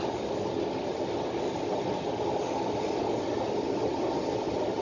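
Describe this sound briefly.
Interior running noise of a Kawasaki Heavy Industries C151 metro train car in motion: a steady, low rumble of wheels on rail and car body, even in level throughout.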